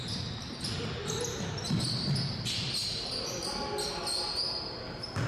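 Basketball game play on an indoor court: a ball bouncing on the hardwood, with many short, high sneaker squeaks over the echo of the gym.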